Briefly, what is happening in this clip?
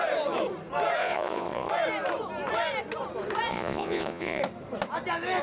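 Boxing crowd shouting and calling out over one another, many voices at once.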